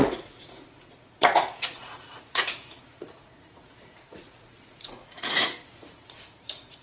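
Kitchen handling sounds: a few sharp clicks and knocks as a plastic yogurt tub is opened and a metal measuring cup and spoon are picked up, with a short scrape a little over halfway through.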